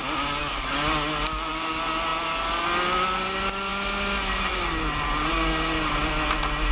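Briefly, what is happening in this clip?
Rotax Junior Max 125cc two-stroke single-cylinder kart engine at racing speed, heard from the driver's seat.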